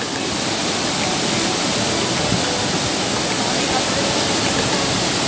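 Waterfall plunging into a rock pool: a steady, loud rush of falling water.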